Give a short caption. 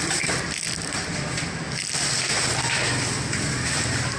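Baby macaque chewing a biscuit.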